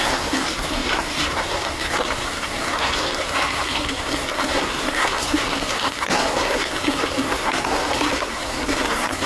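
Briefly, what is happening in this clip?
Mountain bike ride on a forest road: steady rolling noise with many scattered small clicks and rattles, over a faint steady hum.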